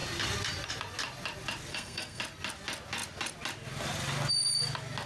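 Wooden mallet striking the handle of a woodcarving gouge, driving it into the wood in quick, even taps of about four a second. A low hum swells in the background about four seconds in.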